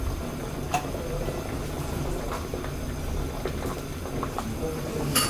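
Light clicks and clinks of a spoon and a small dish against a small glass bowl as seasonings are added to soy sauce. There is a short click about a second in and a sharper, ringing clink about five seconds in.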